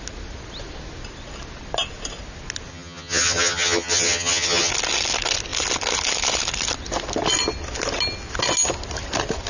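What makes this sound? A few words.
cookware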